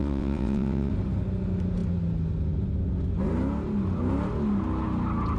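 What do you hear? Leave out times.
LS V8 engine of a swapped Mazda Miata NB revving up and down as the car drifts, heard from inside the cabin.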